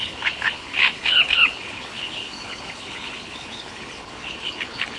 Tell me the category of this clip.
Soundscapes > Nature